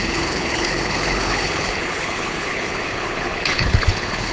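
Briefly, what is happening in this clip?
Go-kart engines running during a race, heard from on board a kart, the engine note rising and falling through the laps.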